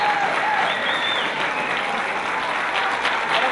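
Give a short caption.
A roomful of senators applauding, with voices calling out and talking over the clapping.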